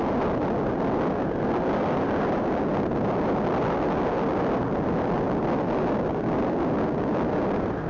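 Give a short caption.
Loud, steady wind rushing over the microphone of eyeglass-mounted camera glasses while riding a bicycle.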